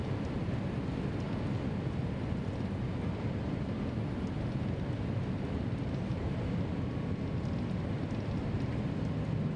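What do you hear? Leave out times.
Steady, loud rumble of engine and airflow noise inside the cabin of a Boeing 787-8 Dreamliner landing and rolling along the runway.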